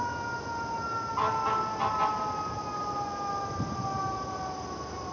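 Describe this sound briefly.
A siren wailing: its tone.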